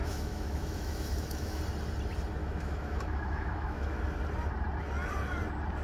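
Huina radio-controlled dump truck running as it creeps forward with its tipper bed raised, a steady low drone.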